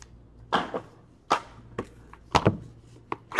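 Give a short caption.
Trading cards being handled and set down on a table one after another.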